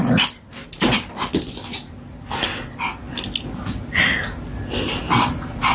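Pomeranian growling in play while grabbing at a ball held in a hand, followed by a string of short, sharp noises and yaps as it plays.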